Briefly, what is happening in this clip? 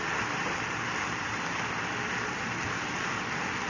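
Shredded cabbage, carrot and ginger sizzling steadily in a nonstick frying pan over the heat while they are stirred with a plastic spatula.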